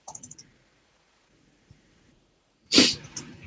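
A few faint clicks of a computer mouse near the start, then near silence. About three seconds in comes a short, loud rush of noise, followed by a smaller one just before speech begins.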